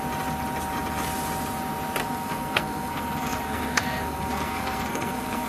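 SGI Indy workstation running as it boots: a steady machine hum with two faint high steady tones, broken by a few scattered sharp clicks.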